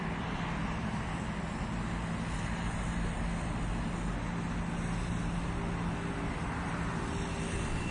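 Steady hum of distant road traffic, an even noise with a low drone that holds throughout.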